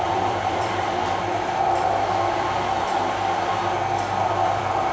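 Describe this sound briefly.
Hand-held immersion blender running steadily in a tall plastic beaker, puréeing cooked pumpkin and orange juice into a smooth soup.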